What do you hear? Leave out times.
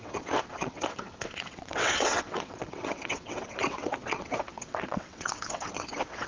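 Close-miked chewing of a fried chicken burger: crisp crunching of the breaded chicken patty through the soft bun.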